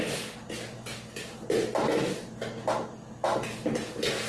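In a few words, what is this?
mixing bowl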